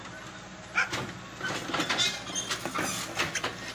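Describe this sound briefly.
Hitachi Zaxis 48U mini excavator's engine running steadily as the machine tracks down steel loading ramps off a truck, with repeated metal clanks and knocks from the tracks on the ramps.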